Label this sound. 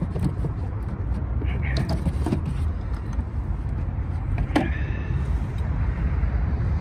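intake hose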